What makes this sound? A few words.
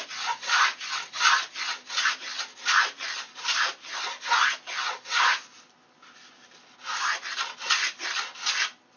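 hand plane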